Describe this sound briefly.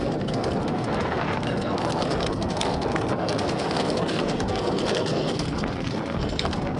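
Hooves of a horse and a bullock galloping together, pulling a racing cart: a fast, unbroken clatter of hoofbeats on a dirt road.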